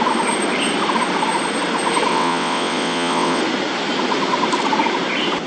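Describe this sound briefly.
Steady outdoor background noise with small birds chirping.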